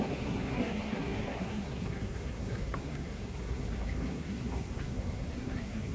Underwater recording of a tourist boat pottering about the bay, opposite the Opera. Aquarian Audio / Tascam DR40
Oslo, Norway